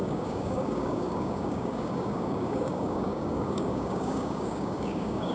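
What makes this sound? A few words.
ambient noise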